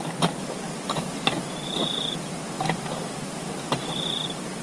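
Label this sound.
animal call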